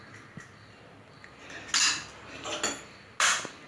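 Short metallic clatter of a stainless-steel mixer-grinder jar being handled: a knock about two seconds in, a lighter one after it, and a sharper one near the end.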